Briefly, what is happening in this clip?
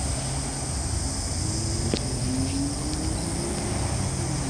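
Low, distant drone of an aircraft passing high overhead, under a steady high-pitched chirring of insects.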